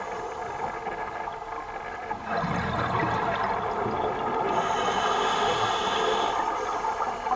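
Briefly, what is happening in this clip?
Scuba breathing through a regulator heard underwater: a hiss on each inhalation alternating with a rush of exhaled bubbles.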